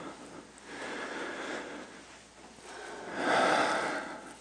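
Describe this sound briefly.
Heavy breathing.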